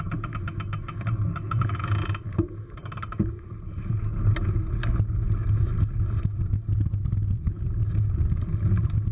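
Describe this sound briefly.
Wind rumble and trail noise picked up by a camera riding a mountain bike on dirt singletrack.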